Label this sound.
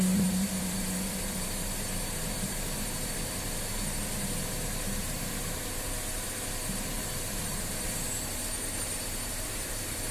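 voice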